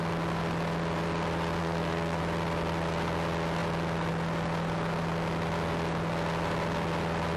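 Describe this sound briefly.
Cessna single-engine piston airplane's engine and propeller running steadily in cruise, heard inside the cockpit: a constant drone at one unchanging pitch over a rush of air noise.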